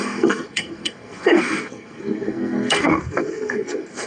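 Puppy rolling on wooden deck boards and chewing at its own leg: faint scattered clicks and scuffs of teeth and claws, with one brief sweeping sound about a second in.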